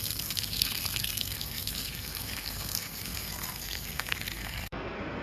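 Stream of water from an outdoor tap running and splashing over hands rinsing raw chicken pieces. It cuts off suddenly near the end, leaving a steady hiss.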